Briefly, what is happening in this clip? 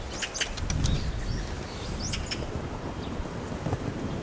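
Wind rumbling on the microphone, with short, high bird chirps scattered through it.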